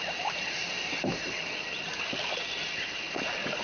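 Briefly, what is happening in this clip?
Kayak paddles dipping and splashing in river water in irregular strokes and drips, over a steady background hiss.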